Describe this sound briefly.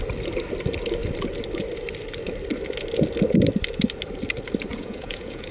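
Muffled underwater water noise picked up through a camera housing.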